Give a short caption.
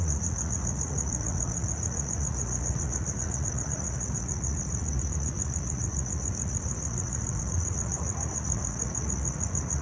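Crickets trilling steadily at night: an unbroken, high-pitched, finely pulsing trill over a low background rumble.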